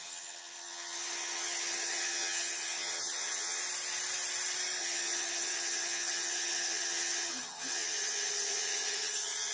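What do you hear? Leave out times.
Vintage Magnum revolver-shaped hair dryer switched on.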